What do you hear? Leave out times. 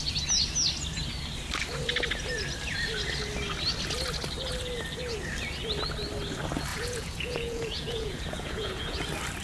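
Wetland ambience: many small birds chirping and singing.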